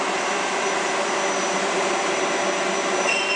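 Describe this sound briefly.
Steady, loud roar of forge-shop machinery running, with a faint low hum and a thin high whine in it.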